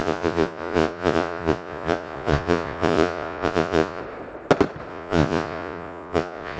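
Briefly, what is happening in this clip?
Fireworks display: a rapid run of launch thumps and aerial shell bangs from shells and cakes.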